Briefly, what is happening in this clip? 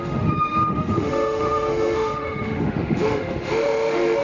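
Steam train whistle blowing over the train's running rumble.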